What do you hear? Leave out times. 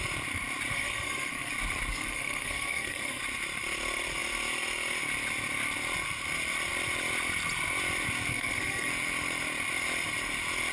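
Honda CRF450X's single-cylinder four-stroke engine pulling the dirt bike along a rough trail, its pitch rising and falling as the throttle opens and closes.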